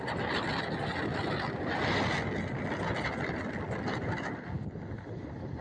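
An auto-rickshaw on the move: a steady rush of engine, road and wind noise inside the open cab. A short high-pitched tone sounds near the end.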